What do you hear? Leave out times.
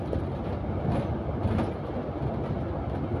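Double-decker bus heard from inside its upper deck while under way: steady engine and road noise with frequent knocks and rattles.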